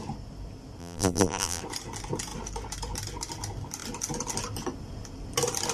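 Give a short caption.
Wire balloon whisk beating eggs, yogurt, oil and sugar in a glass bowl: quick runs of light ticking and clinking as the wires strike the glass.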